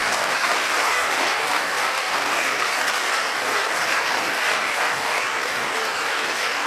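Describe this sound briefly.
Audience applauding in a large hall.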